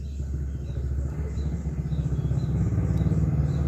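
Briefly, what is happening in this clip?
A tabby-and-white cat purring as it is stroked.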